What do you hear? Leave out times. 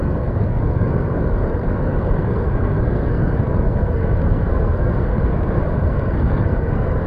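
Steady low rumble of distant surf breaking on the beach at low tide.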